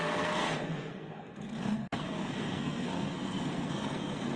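A pulling tractor's engine running at full throttle down the track, its sound falling away about a second in. After a sudden break, a steadier mix of crowd murmur with engines in the distance.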